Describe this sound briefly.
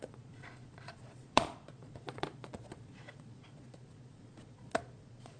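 Hands shaping bread dough on a bamboo cutting board: scattered light taps and knocks.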